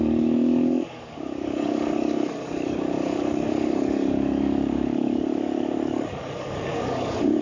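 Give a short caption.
Honda XL250's four-stroke single-cylinder engine running.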